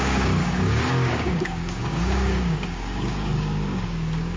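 Lada Niva's engine revving up and down in a series of short rises and falls while the 4x4 is driven off-road.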